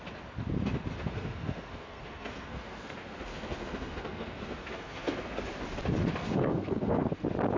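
Czech Railways class 680 Pendolino electric trainset pulling out at low speed, its wheels clattering over points and rail joints. The sound grows louder as the train draws level, ending in a quick run of loud knocks as the bogies pass close.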